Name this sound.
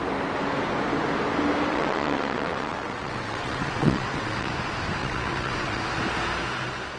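traffic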